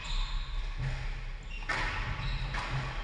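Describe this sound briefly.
Squash rally.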